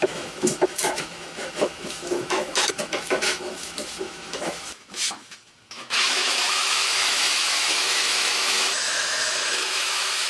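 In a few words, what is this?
jigsaw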